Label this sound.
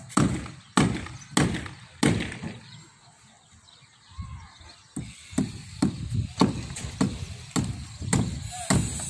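steel formwork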